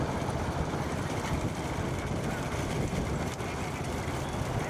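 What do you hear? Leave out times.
Steady engine running and wind rush from a vehicle keeping pace with a racing bullock cart.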